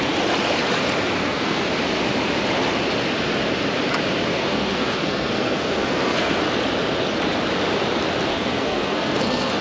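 Dam spillway white water rushing steadily.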